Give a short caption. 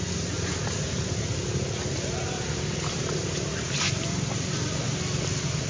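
Steady low rumble of an engine running, with a few held hum tones.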